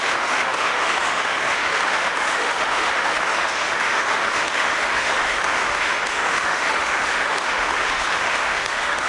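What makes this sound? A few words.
applause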